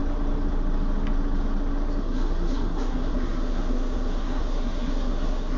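Mercedes-Benz Citaro facelift city bus engine idling steadily while the bus stands still, with a few faint clicks about halfway through.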